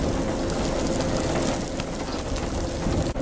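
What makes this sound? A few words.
rain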